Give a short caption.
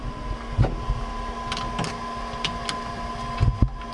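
3D printer running a print: a steady stepper-motor hum with short clicks and ticks scattered at irregular intervals.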